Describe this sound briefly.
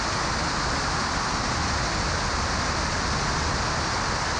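Steady rush of wind over an outside-mounted camera in flight, with the engine and propeller of a Maule M5-180C running underneath at a constant setting.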